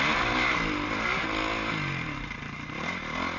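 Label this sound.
motorcycle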